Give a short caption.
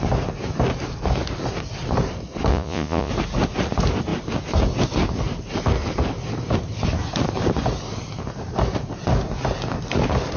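A cloth duster rubbing marker writing off a whiteboard: a fairly faint run of quick, uneven scrubbing strokes.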